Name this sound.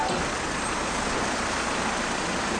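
truck door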